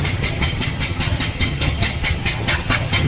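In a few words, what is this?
ticking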